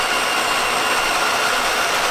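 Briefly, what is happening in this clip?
Steady whine of an RC crawler's electric motor and geared drivetrain as it tows a train of three toy trucks, its pitch shifting a couple of times.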